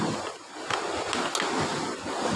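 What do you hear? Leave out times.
Sea surf washing in, a rushing noise that swells and eases.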